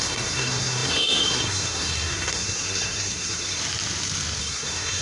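Sliced okra sizzling gently in a nonstick kadai while a spatula stirs it, with a few faint scrapes and taps of the spatula on the pan. A brief high-pitched squeak sounds about half a second in.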